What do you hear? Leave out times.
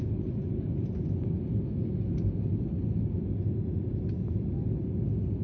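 Jet airliner's engines heard from inside the passenger cabin during the climb after take-off.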